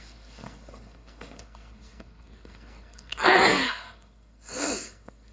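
A person sneezing twice: a loud sneeze a little past halfway and a shorter one about a second later.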